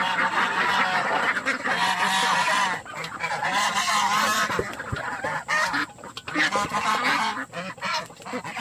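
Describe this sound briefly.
A flock of domestic fowl calling together.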